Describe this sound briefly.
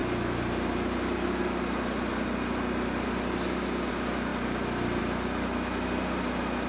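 Wood-Mizer LX150 portable band sawmill running at working speed, its engine a steady loud drone while the saw head travels along upright log rounds, cutting them into cookies.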